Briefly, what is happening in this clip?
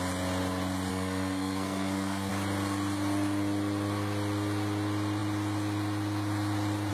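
Car engine on a chassis dynamometer making a full-throttle pull.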